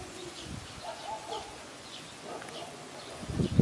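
Outdoor ambience with birds calling in the background: short high chirps about twice a second, and a few lower, longer call notes in the first half. A man's voice comes in near the end.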